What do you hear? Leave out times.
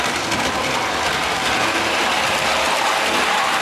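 O scale model trains running along the track: a steady rolling noise of metal wheels on rails. It is loudest while the cars pass close.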